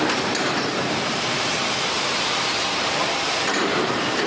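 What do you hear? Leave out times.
Machinery running steadily.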